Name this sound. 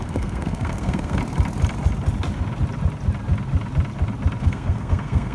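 boat engine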